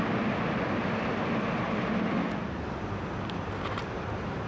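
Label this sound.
traffic and wood fire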